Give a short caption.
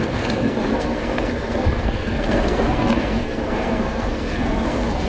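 Mountain bike rolling fast along a dirt trail: a continuous noise of knobby tyres on dirt, with the bike clicking and rattling over bumps.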